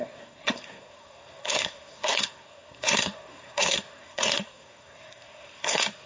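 Airsoft gun fired at close range, single shots one at a time: seven sharp cracks about half a second to a second and a half apart. The first is faint and the other six are loud.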